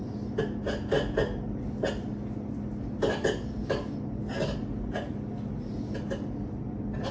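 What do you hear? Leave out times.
A spoon stirring and scraping cream of rice with protein powder and a splash of water in a plastic meal-prep container: short, irregular scrapes and taps, over a steady low hum.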